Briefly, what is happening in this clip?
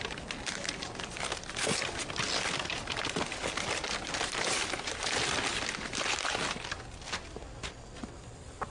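Wrapping paper being torn and crumpled by hand as a gift is unwrapped.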